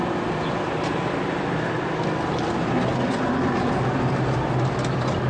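City street ambience: a steady wash of traffic with a low engine hum that grows louder about halfway through.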